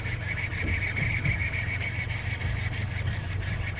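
Boat engine running steadily at idle, a constant low hum with a steady high whine over it.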